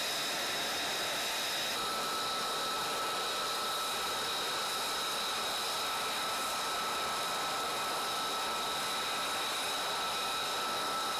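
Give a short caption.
F-35A Lightning II jet engine idling on the ground: a steady, loud rush with a high whine.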